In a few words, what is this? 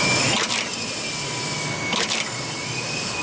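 snap fastening machine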